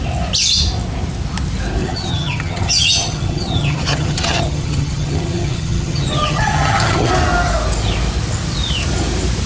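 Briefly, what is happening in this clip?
Chickens clucking and a rooster crowing, with a few sharp clicks from bonsai wire being wound and handled.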